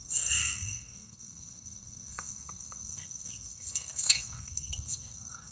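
Crickets chirping steadily in a night-time chorus, with scattered faint clicks and a brief soft noise about half a second in.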